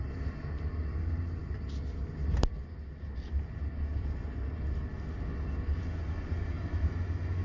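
Steady low rumble of a car driving along a snow-covered road, heard from inside the car. One sharp click sounds about two seconds in.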